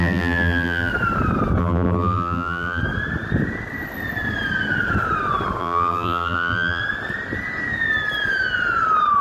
Soundscapes > Urban
Field Recording of a Police Siren.
City, Field-recording, Motorway, Police-Siren